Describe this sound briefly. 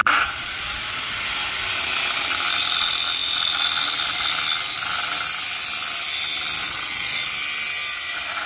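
Angle grinder with a cut-off disc spinning up and cutting through a square steel tube.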